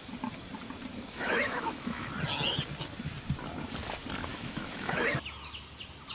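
Leopard growling in short, rough bouts, loudest about one and a half seconds in and again about five seconds in.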